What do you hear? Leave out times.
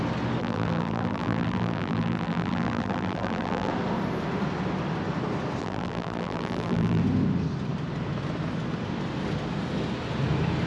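Steady road traffic from cars passing on a busy street.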